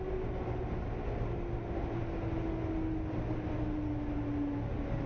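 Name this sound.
train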